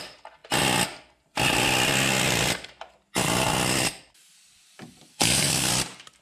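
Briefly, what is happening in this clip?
Pneumatic air chisel hammering undercoating off the sheet metal of a car's inner fender.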